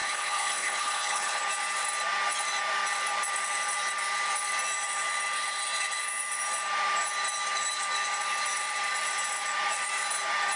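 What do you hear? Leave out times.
CNC router spindle running with a steady high whine while its 1/8-inch ball-nose bit carves walnut in a 3D finishing pass, over a constant rasp of cutting.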